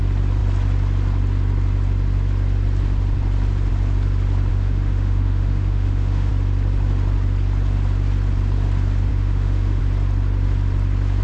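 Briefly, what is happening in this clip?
Water-taxi boat's engine running steadily under way, a constant low drone with an even hiss of water and air above it.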